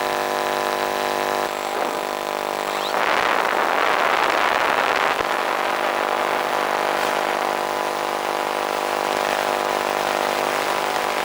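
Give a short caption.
Electric motor and propeller of an FPV model plane running steadily, a buzz of many steady tones.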